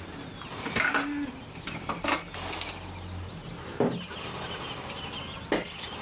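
A handful of sharp knocks and clicks, irregularly spaced, as small plastic battery packs are handled and set down on a tabletop.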